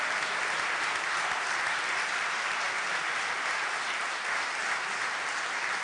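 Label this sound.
applause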